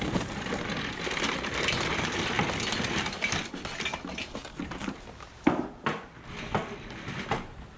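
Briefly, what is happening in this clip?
Rustling and clatter of junk being handled and loaded.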